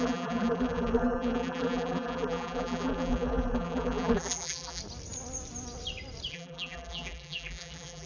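Honeybees buzzing in a steady hum. About halfway through it drops to a fainter buzz, with a quick run of short, falling high chirps.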